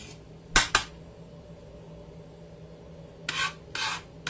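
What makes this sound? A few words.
knife scraping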